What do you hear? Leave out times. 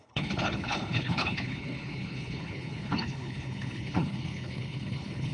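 Hydraulic excavator's diesel engine running under load as its bucket scoops and drops soil into a dump truck's bed, with a few sharp knocks.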